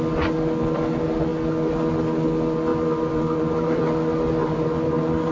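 Outboard motor on a small aluminium boat running steadily under way, a constant engine drone with no change in speed.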